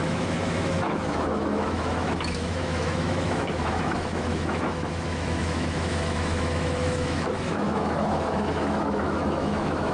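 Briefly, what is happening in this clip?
Heavy earthmoving machinery running steadily with a low diesel drone and a faint steady whine, with scattered knocks and clatter of stone.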